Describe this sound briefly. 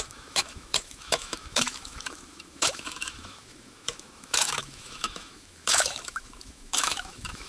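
Metal ice chisel (pešnya) chopping through a refrozen crust of ice in an ice-fishing hole.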